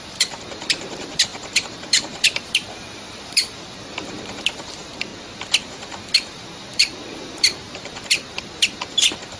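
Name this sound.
bird chick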